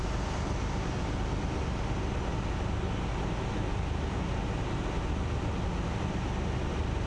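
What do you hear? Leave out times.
Steady low rumble of boat engines under a rush of water and wind.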